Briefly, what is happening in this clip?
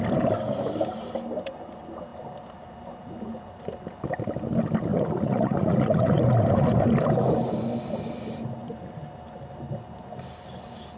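A scuba diver breathing through a regulator underwater.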